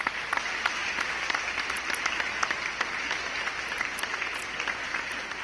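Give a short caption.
Applause.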